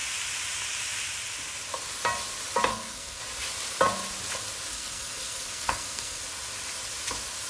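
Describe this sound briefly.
Mushrooms, leeks and onion sizzling in butter in a stainless steel skillet.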